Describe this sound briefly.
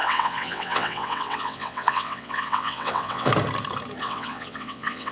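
Blended cucumber, celery and lemon juice running through a mesh strainer into a tall glass in a steady trickle.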